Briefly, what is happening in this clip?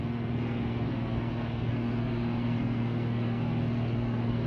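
Cockpit drone of a Van's RV-7's UL Power engine and propeller in cruise flight: a steady, even hum with no change in pitch.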